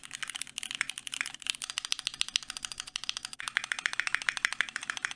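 Keychron Q2 mechanical keyboard with pre-lubed Gateron G Pro brown (tactile) switches being typed on quickly: a fast, dense, continuous run of keystroke clacks.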